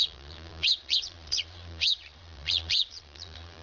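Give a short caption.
Eurasian tree sparrows chirping: many short, sharp calls that fall in pitch, coming in quick clusters of two or three with brief gaps between. A steady low hum runs underneath.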